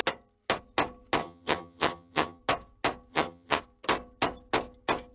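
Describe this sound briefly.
Hammer striking metal on the seized liftgate latch.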